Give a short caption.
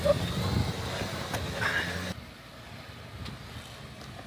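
Jeep engine running at low speed over rough ground, with a rumble and a few scattered knocks.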